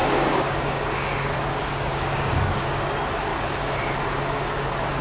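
Water running from a garden hose into a plastic foam-cannon bottle, a steady hiss over a low, even hum.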